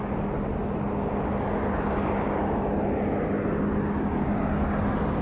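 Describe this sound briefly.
Risen 915 light aircraft on its takeoff roll, its Rotax 915 iS engine and propeller at takeoff power. A steady drone with one constant low tone, growing a little louder as the plane nears.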